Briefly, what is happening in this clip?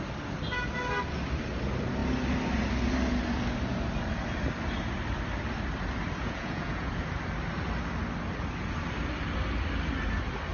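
Busy city street traffic.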